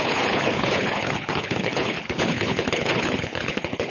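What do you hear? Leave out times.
A long string of firecrackers (sara vedi) going off on the ground, bangs following one another fast and without a break.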